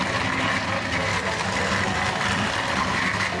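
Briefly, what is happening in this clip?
Battery-powered Thomas & Friends toy trains running around a plastic track: a steady motor whir with the rattle of wheels on the track.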